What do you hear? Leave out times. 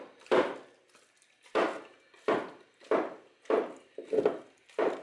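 A dog chewing a frozen raw chicken back, each bite a sharp crunch of frozen meat and bone.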